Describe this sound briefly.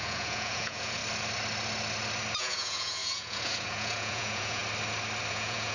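A tractor engine runs steadily, powering a red PTO-driven wood-processing machine.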